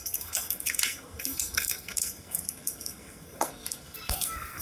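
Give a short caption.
Handling noise around a steel bowl of raw fish on a concrete floor.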